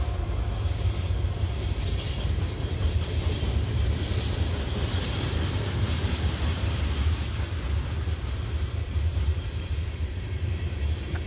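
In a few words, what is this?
freight train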